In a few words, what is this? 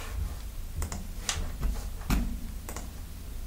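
computer keyboard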